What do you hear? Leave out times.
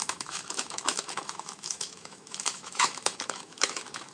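Cardboard perfume box and its folded paper-card insert being handled, giving soft crinkling and rustling with many small scattered crackles and ticks.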